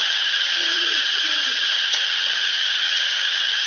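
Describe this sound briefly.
Steady, high-pitched insect chorus droning in the field, with a few faint, low, wavering calls and a couple of light clicks over it.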